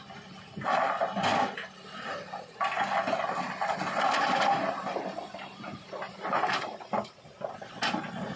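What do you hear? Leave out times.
Irregular clattering and knocking of hard objects.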